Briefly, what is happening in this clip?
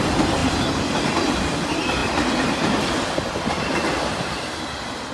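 Freight train of enclosed autorack cars rolling past close by: a steady rumble and clickety-clack of steel wheels over the rail joints.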